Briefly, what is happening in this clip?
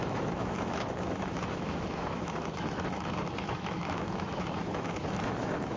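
Wind rushing over the microphone and tyre noise from a bicycle rolling along a tarmac lane.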